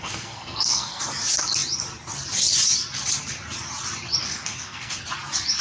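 Birds chirping faintly: scattered short, high chirps with quick pitch sweeps, the sharpest about half a second in.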